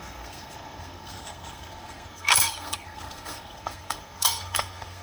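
Steel parts of a Jeep CJ7 parking brake assembly clicking as they are handled and fitted: one sharper metallic clack about two and a half seconds in, then a few small ticks near the end, over a faint steady low hum.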